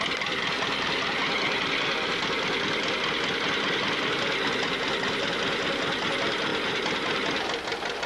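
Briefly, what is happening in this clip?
Old John Deere two-cylinder tractor engine running with a steady, even firing beat while it pulls a grain binder, the binder's reel and cutter clattering along with it.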